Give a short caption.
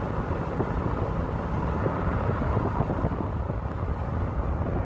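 Steady rush of wind and road noise from a phone held out of the window of a moving RAM 2500 pickup towing a trailer, with the truck's engine and tyres running underneath.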